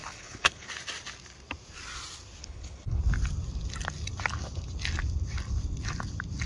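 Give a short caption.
Knife cutting and chopping kebab ingredients on a board: irregular short cuts and taps.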